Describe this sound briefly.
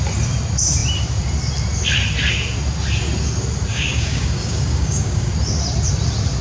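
Outdoor ambience: a steady low rumble under a thin, steady high drone.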